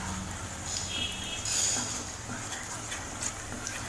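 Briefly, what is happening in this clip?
Cashews and raisins frying in ghee in a kadai.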